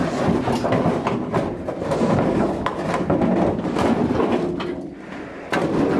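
Irregular clattering and knocking of metal as parts of a cast iron boiler are worked loose, continuing without a break.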